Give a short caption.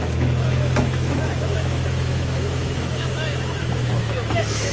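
Distant shouts and calls of youth footballers on the pitch over a steady low rumble.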